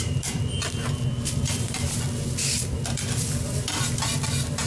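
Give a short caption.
Fried rice sizzling on a hot steel teppanyaki griddle, with rapid clicks and scrapes of a metal spatula and tongs striking and sliding on the plate. A steady low hum runs underneath.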